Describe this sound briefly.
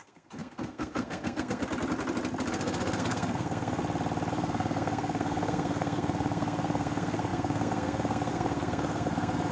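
Old 8 hp diesel engine of a rice mill being started.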